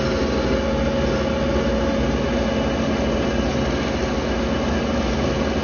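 Taurus 3 diamond-plated ring saw running steadily with an even hum and a constant tone while cutting into a piece of dichroic fused glass.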